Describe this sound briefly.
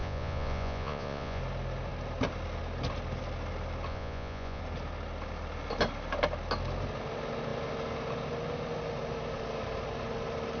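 Valtra tractor's diesel engine running steadily while its hydraulic forestry crane works.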